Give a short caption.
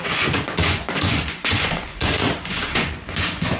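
Irregular run of clicks, scrapes and rustles as a light's flex is pulled up by a cable tongue through a very tight gap behind a kitchen wall cupboard, with hands knocking against the cupboard.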